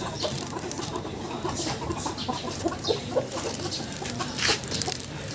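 Several Silkie chickens clucking softly, with many short, scattered clucks overlapping, and a few brief scratchy noises among them, the loudest about four and a half seconds in.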